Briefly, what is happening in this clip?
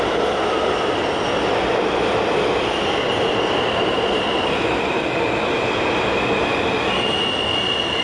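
R160A subway train running into an underground station and braking to a stop: a steady, loud rumble of wheels on rail.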